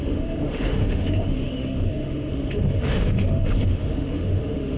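Volvo 140BL excavator's engine running steadily under load, heard from inside the cab, as the bucket crunches through a pile of broken barn timbers, with two louder cracking crashes of wood, about half a second in and a little past two and a half seconds in.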